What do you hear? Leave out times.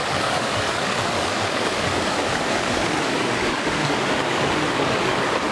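Fountain jets splashing into a stone basin: a steady rush of falling water.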